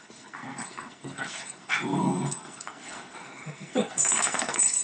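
Miniature schnauzers growling in play as they wrestle over a plush toy: a few short growls, the longest about two seconds in, with a short burst of rustling scuffle about four seconds in.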